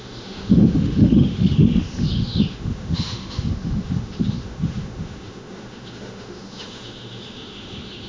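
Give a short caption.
Small birds chirping on and off.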